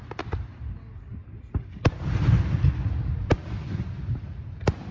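Aerial fireworks bursting overhead. A quick run of sharp cracks at the start, then the loudest bang about two seconds in with a rumbling crackle after it, and single bangs later on.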